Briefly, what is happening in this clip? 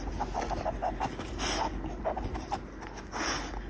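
An Australian shepherd gnawing and pawing at a hard clear plastic toy: faint scratching with irregular small clicks and taps of teeth on the plastic.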